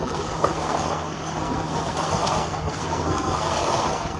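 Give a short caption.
Wind buffeting the microphone over water lapping and splashing at a riverbank, with a steady low hum underneath.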